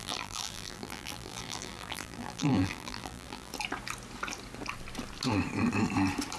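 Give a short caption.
Close-up chewing of cheese-dipped french fries.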